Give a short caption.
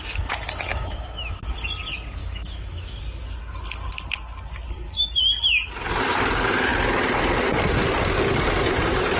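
Outdoor field ambience.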